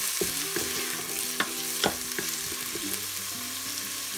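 Chopped onions sizzling in oil in an Instant Pot's inner pot, stirred with a wooden spoon that scrapes and knocks against the pot a few times.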